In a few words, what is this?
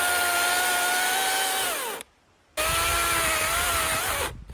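chainsaw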